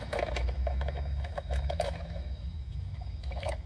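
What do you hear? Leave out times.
Scattered clicks and light knocks of plastic parts as hands work on a car's fuel pump module assembly, fitting its hose, over a steady low rumble.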